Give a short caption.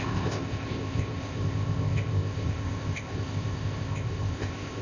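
Comeng A-class tram heard from the driver's cab.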